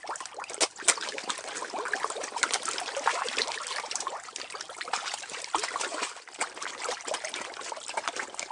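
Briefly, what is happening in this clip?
Water bubbling and trickling with many small pops.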